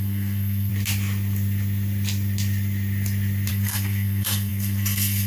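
A few small clicks and taps as the foam glider wing is handled and pressed onto the fuselage, the sharpest about four and a half seconds in, over a steady low hum.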